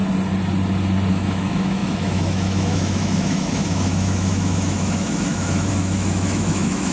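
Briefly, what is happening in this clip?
Kubota Harvesking DC-68G combine harvester running while cutting rice: a steady diesel engine drone over the noise of the cutting and threshing gear.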